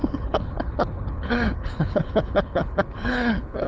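A man laughing in short bursts while riding fast, over a steady low rumble of wind and road noise on the microphone.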